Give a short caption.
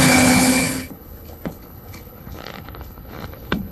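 Kobalt 40V cordless leaf blower running at full blast, blowing water off a car's paintwork, with a steady motor whine.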